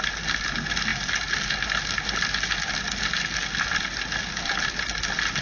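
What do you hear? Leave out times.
Underwater ambience picked up by a camera on a speargun: a steady hiss with a faint constant tone, filled with dense, faint crackling clicks and a few soft low knocks.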